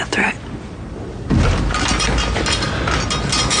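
A door opening, with a clatter of clicks and knocks starting about one and a half seconds in. A short breathy sound comes at the very start.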